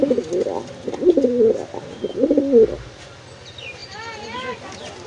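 Homing pigeons cooing in the nest box: three low, rolling coos in the first three seconds, followed about four seconds in by a brief run of higher chirps.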